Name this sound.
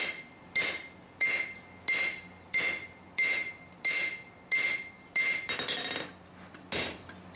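hammer on anvil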